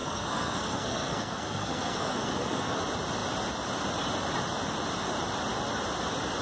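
Steady rushing of a muddy river in full flood, churning water with rain falling.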